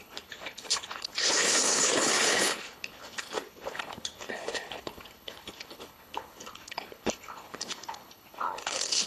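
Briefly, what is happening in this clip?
A person eating spicy instant ramyeon noodles: about five long, loud slurps of noodles, with chewing and crunching clicks in between.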